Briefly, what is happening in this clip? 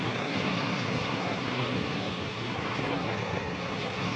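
Kawasaki Versys 650's parallel-twin engine running under load as the bike rides along a gravel road, over steady wind and tyre noise.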